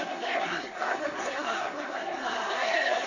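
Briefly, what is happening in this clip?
A group of men singing a Pahadi folk chant together in long held notes, mixed with crowd chatter.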